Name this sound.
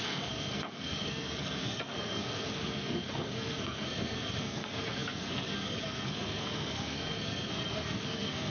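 jet aircraft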